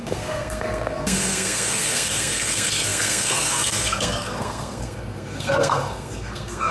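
Bathroom tap running into a glass cup for about three seconds, starting about a second in. A short knock follows near the end.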